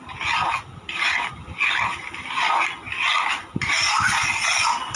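A spoon scraping and stirring a thick besan and ghee mixture in a cooking pan, in repeated strokes about two-thirds of a second apart.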